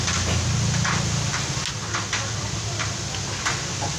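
A few small clicks and taps from a homemade wooden rubber-band gun being handled, with one sharp snap about two seconds in, over a low steady hum.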